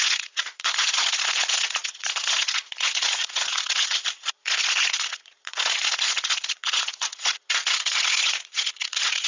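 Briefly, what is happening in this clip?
Hands squeezing and breaking the dried coating on soft clay: crisp crackling and crunching as the crust splits and flakes, in repeated bursts with short pauses between squeezes.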